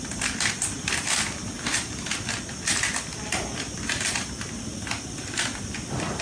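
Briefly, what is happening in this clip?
Black plastic 3x3 Rubik's Cube being turned at speed in the hands: faint, irregular clicking of the layers snapping round, coming in quick runs with short pauses between them.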